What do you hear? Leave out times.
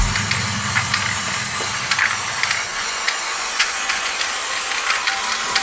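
Aerosol spray paint hissing steadily, with scattered light clicks and taps from the round lids being lifted and set down on the painting.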